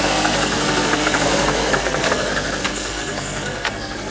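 A generator engine running steadily with a fast, even knocking beat, fading as the distance from it grows. A single sharp click comes near the end.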